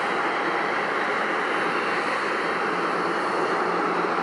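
Jet airliner engine noise, a steady even rush with no rise or fall.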